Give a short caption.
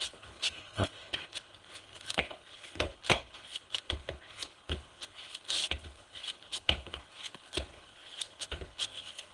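Ripe plantains being peeled and sliced in the hand with a kitchen knife: irregular soft knocks and clicks as the blade cuts through and slices drop into a plastic tray.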